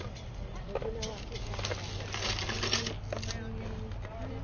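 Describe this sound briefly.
Metal jewelry clinking and jangling as a hand rummages through a pile of chains, medallions and watches on a table.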